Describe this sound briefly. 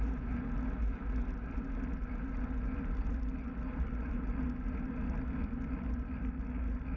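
Steady rush of wind buffeting a handlebar-mounted action camera's microphone on a moving road bike, a loud low rumble mixed with tyre noise from the road.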